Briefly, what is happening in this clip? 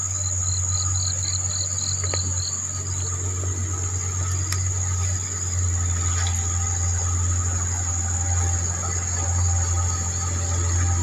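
Small boat's motor running steadily as the boat approaches.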